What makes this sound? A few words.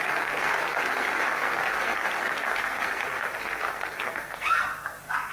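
audience applause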